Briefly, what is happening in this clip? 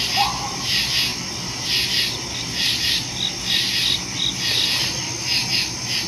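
Night insect chorus of crickets chirping in rapid, regular pulses.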